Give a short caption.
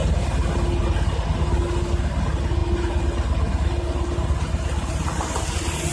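Diesel engine of a single-drum road roller running with a steady hum and deep rumble as it rolls close by on a gravel road.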